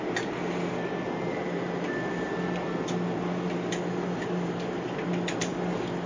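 Steady drone of a Fjellstrand FlyingCat 50 high-speed catamaran ferry underway at speed, heard from inside its passenger cabin, with a low even hum and a few faint clicks.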